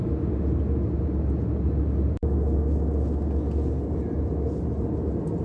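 Airliner cabin noise in flight: a steady, loud, low rumble of engine and airflow drone, broken for an instant about two seconds in.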